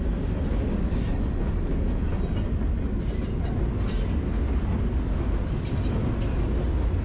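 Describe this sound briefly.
A freight train's boxcars and autorack cars rolling past close by: a steady, loud rumble of steel wheels on rail.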